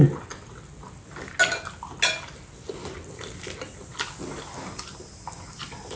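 A short falling "mm" of enjoyment. Then a metal fork clinks twice against a ceramic plate as it is set down, about one and a half seconds in. Small faint clicks and crackles follow as a fried egg roll is handled and bitten.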